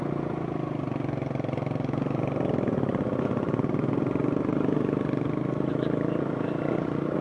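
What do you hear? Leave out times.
Dirt bike engine running while being ridden.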